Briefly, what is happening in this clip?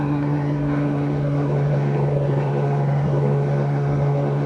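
Detroit Series 60 diesel in a 1998 Peterbilt 379 running its jake brake (engine compression brake) at about 1450 rpm on a loaded downhill grade, a loud, steady exhaust note out of 7-inch stacks with slight swells. Heard from inside the cab with the windows half open.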